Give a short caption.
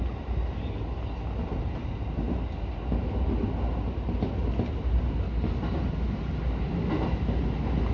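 JR E231-series electric train running along the track, heard from the driver's cab: a steady low rumble of wheels on rail.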